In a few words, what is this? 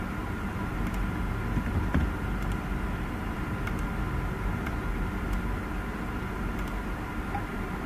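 background noise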